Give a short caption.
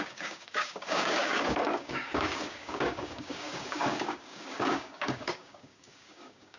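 Unboxing handling noise: a cardboard carton's flaps scraping and rustling, and a hard plastic carrying case being pulled out and knocking against cardboard.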